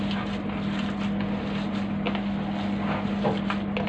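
Hands kneading and squeezing seasoned minced meat in a plastic basin, giving soft, scattered squishing sounds, over a steady low hum.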